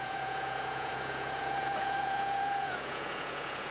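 John Deere utility tractor's diesel engine running under load as its rear blade pushes dirt. A steady high whine rides over the engine for about three seconds and drops away near the end.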